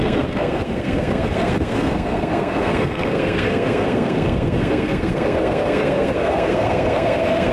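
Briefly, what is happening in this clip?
Yamaha RD400 air-cooled two-stroke twin running on the road, heard with heavy wind rush at speed.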